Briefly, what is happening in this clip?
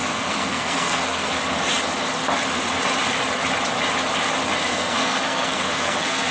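Onion, tomato and ginger masala paste sizzling steadily in hot oil in a kadai while a spatula stirs through it.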